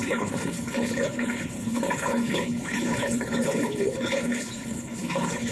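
Water running from a kitchen tap and splashing into a basin, with wet hands rinsing and rubbing a freshly caught sea eel under it.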